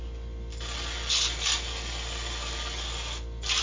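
Short puffs of olive oil spray from a refillable pump oil mister: two quick sprays close together about a second in, and another near the end.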